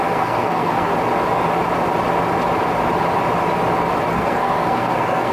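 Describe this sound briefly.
Steady mechanical hum holding several even tones, with a few faint clicks from small handling.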